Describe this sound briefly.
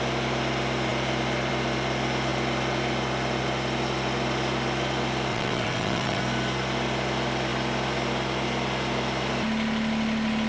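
Kubota compact tractor's diesel engine running steadily while its front loader holds up a wood stove on straps.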